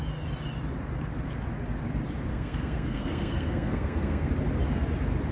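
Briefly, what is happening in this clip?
Flies buzzing close by with a steady low hum, while a high, rapid chirping repeats in the background.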